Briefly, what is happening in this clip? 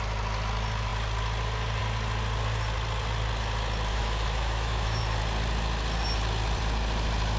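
Universal U650 tractor's four-cylinder diesel engine running steadily under load while pulling a disc harrow across the field.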